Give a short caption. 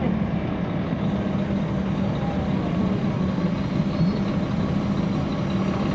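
Caterpillar C13 diesel engine of a NABI transit bus heard on board, running steadily.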